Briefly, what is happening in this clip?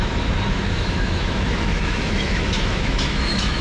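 Sangi Railway ED45 electric locomotives rumbling slowly along the yard track on a shunting move to couple up with freight wagons.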